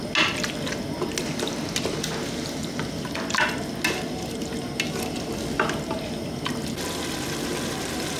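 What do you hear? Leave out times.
Wooden spatula stirring beef curry in a metal pressure cooker pot, knocking and scraping against the pot at irregular intervals over a steady sizzle of the curry frying.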